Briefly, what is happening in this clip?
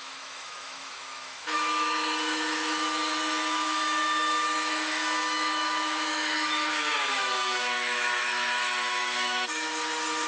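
A woodworking machine's router spindle running with a steady whine as it cuts wood.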